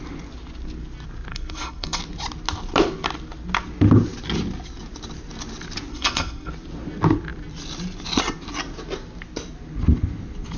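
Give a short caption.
Handling and opening a sealed trading-card box: scattered taps and clicks of cardboard and plastic.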